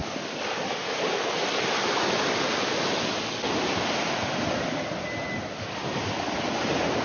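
Surf washing up on a sandy beach: a steady rushing of small waves that swells and eases every few seconds.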